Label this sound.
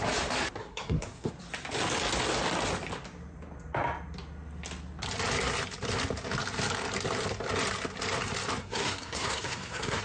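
plastic bag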